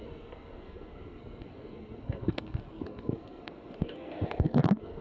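Muffled river water sloshing around a camera held at and just under the surface, with a few scattered knocks and a louder splash near the end.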